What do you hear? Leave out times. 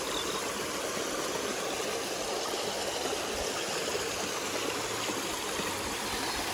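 Small waterfall and stream rushing steadily, an even hiss of running water.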